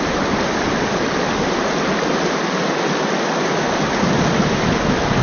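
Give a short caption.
River rapid: shallow water rushing and splashing over rocks close by, a steady rushing noise.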